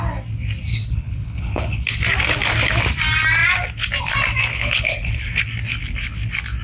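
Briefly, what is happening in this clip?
Soapy hands scrubbing lather over a baby monkey's hand and foot: a faint crackling rub with many small clicks.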